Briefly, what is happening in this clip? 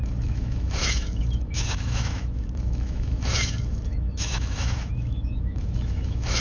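A small metal toy shovel scraping into dry sand and cement powder and tipping it into a miniature mixer drum.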